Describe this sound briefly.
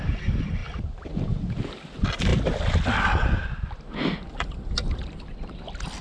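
Wind buffeting the microphone over choppy lake water, with splashes from a hooked rainbow trout thrashing at the surface during the fight.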